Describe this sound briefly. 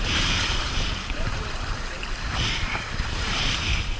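Kayak paddle blades dipping and pulling through the water in repeated splashing strokes, with wind buffeting the microphone as a steady low rumble.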